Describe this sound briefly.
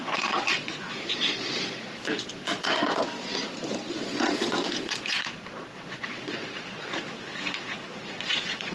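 Hand-fitting of a carburetor and plastic air-filter base onto a small engine's mounting studs.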